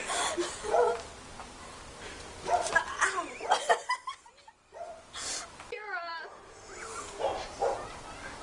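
Indistinct talking voices of several people, with a brief high, wavering squeal about five and a half seconds in.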